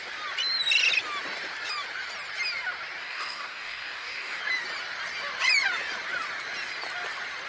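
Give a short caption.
A large flock of waterbirds calling together: a dense chatter of many overlapping calls.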